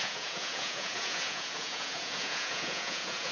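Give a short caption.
Passenger coaches of a steam train rolling past, a steady rumble of wheels on rail with clatter over the rail joints.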